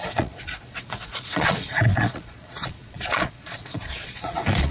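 Paper and stickers being handled on a crafting table: scattered soft taps and rustles, about half a dozen over a few seconds.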